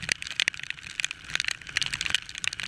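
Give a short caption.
Heavy rain pelting a motorcycle-mounted camera while riding: a dense, steady crackle of raindrops striking close to the microphone over a low rumble of the motorcycle and road.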